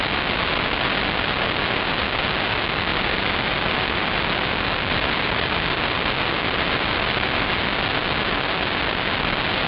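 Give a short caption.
Steady static hiss from the audio channel of an analog 5.8 GHz FPV video receiver recording the downlink.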